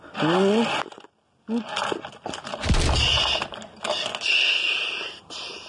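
A person's voice making vroom-like engine noises for a toy car race, then a sharp knock about two and a half seconds in, followed by a rough hissing noise.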